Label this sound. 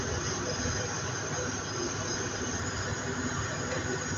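background noise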